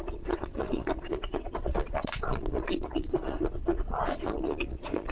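Close-miked chewing and mouth sounds: a quick, steady run of small wet clicks and smacks as food is chewed.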